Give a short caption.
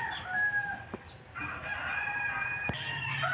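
Chickens calling throughout: roosters crowing again and again, with hens clucking, including a run of quick clucks.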